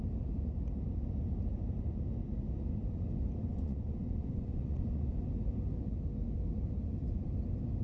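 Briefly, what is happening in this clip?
Cabin noise of an Airbus A321neo in flight: a loud, steady rumble of engines and airflow with a faint steady hum, unchanging throughout.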